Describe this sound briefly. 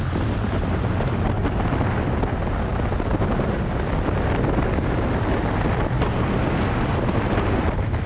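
Loud, steady wind noise on the microphone of a moving motorcycle, with the bike's engine and tyres running underneath at road speed.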